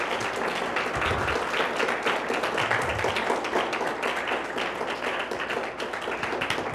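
Audience applauding: many hands clapping together in a dense, steady clatter that thins out and dies away near the end.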